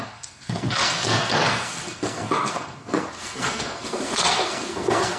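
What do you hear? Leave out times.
Cardboard shipping box being opened by hand: packing tape slit and torn, flaps pulled open and the outer carton lifted off. The result is a string of rips, scrapes and knocks of cardboard.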